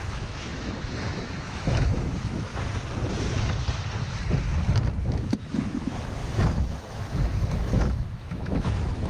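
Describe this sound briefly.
Small waves washing and breaking over the stones of a rocky shore, the water surging in and out, with strong wind buffeting the microphone.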